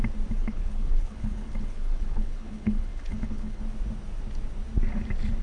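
Footsteps of a person walking along a wooden boardwalk onto a path, irregular knocks and thuds over a steady low rumble.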